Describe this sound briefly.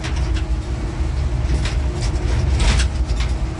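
A motor vehicle running with a heavy low rumble and scattered rattling knocks; its engine note holds steady.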